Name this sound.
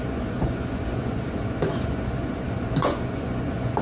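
spoon and bowl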